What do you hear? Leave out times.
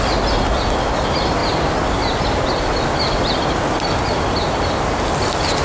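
Woodland ambience with a bird giving a quick run of short, high chirps.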